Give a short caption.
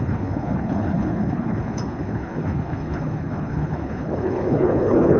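Airbus A320 jet engines running as the airliner rolls along the runway.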